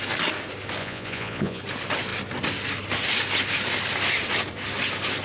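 Paper shop towel rustling and rubbing as it is crumpled and wiped over the metal surface of an electric motor's permanent-magnet rotor, with a sharp click just under half a second in and a short knock about one and a half seconds in.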